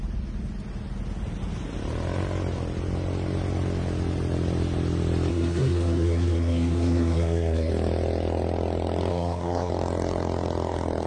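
A vehicle's engine running at steady revs as it drives through floodwater, coming in about two seconds in over a rushing noise of water and wind.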